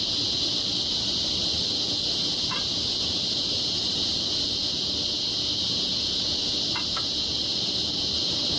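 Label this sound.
cicada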